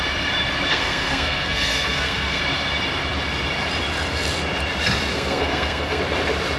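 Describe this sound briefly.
Kobelko excavator's diesel engine running steadily, a continuous low rumble with a faint high whine over it.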